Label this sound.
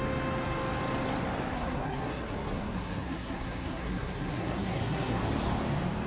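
road traffic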